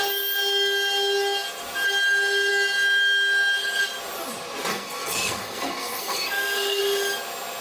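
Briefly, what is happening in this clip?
Haas DT1 CNC machine boring a hole in an oil pan, cutting dry with the coolant off.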